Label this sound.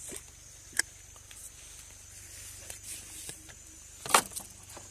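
clicks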